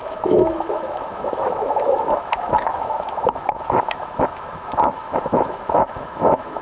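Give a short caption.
Water noise picked up underwater by a camera: scattered crackling clicks throughout.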